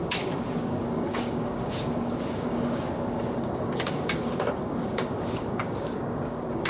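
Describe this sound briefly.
A ratchet and 12 mm socket loosening the nut on a car starter motor's power-cable terminal: scattered, irregular metallic clicks and taps, over a steady low hum in the background.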